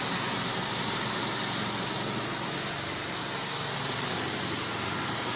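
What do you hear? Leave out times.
A row of axial cooling fans above a mesh-belt conveyor running together: a loud, steady rush of air with a low hum underneath.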